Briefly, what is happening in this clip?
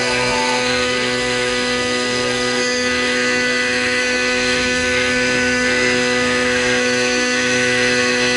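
Raptor 50 radio-controlled model helicopter's two-stroke nitro glow engine and rotor running at a steady, high-pitched buzz with no change in speed.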